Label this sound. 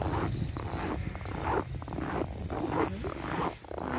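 footsteps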